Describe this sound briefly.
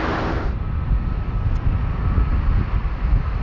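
Jet airliner turbofan engines running with a loud, steady rush and low rumble.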